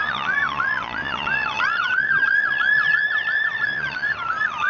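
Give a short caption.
Emergency vehicle siren.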